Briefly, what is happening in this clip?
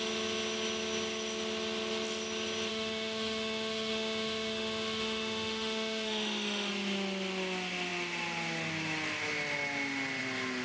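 Circular saw of a UKM300 woodworking machine running with a steady whine as a tenon jig carries the wood through the blade.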